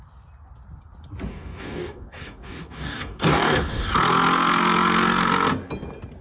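Power drill driving a screw into a wooden board: a short burst about three and a half seconds in, then a steady run of about a second and a half that stops suddenly.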